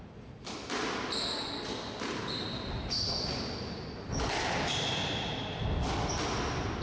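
Squash rally: the ball struck by rackets and smacking off the walls in a string of sharp hits, about one every half second to a second, with shoes squeaking briefly on the wooden court floor between shots.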